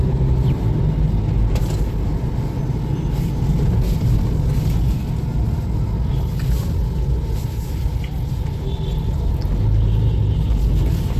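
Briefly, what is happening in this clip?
Low, steady road and drivetrain rumble inside the cabin of a moving Toyota Aqua hybrid.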